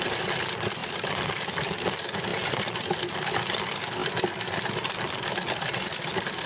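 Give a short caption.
Child's bicycle rolling fast over asphalt, heard close up: a loud, steady rolling rumble and clatter from the small tyre and frame.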